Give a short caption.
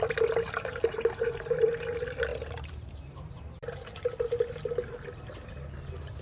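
Milk poured from a can in a thin stream into a glass pitcher of liquid: a steady trickling splash with a held ringing note.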